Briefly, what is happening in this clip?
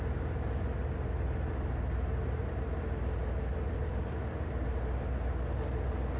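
JR Hokkaido diesel limited-express railcar running steadily: a low rumble with a steady hum above it.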